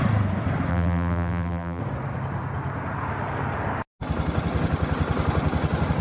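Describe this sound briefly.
1996 Polaris Sportsman 500 ATV's single-cylinder four-stroke engine running while the quad is ridden, its pitch rising and falling with the throttle.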